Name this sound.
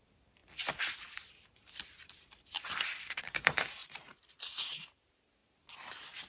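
book pages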